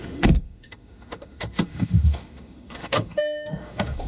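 Clicks and knocks inside a car, with a loud knock about half a second in. A short steady tone sounds once and starts again near the end.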